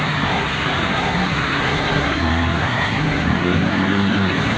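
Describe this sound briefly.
Floodwater rushing fast and steadily through a street.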